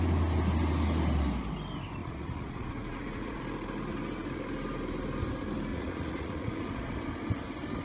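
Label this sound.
garbage truck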